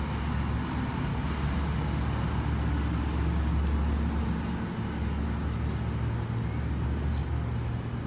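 Steady low background rumble, with a faint click about four seconds in.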